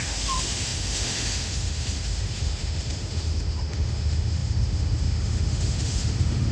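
Outdoor ambience: a steady high hiss with a low rumble underneath that grows louder over the second half. Two faint short chirps come through, about half a second in and near the four-second mark.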